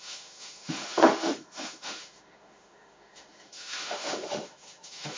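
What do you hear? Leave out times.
Frozen sacolés (ice pops in small plastic bags) being handled and dropped into the cart's box: irregular rustling of plastic and knocks.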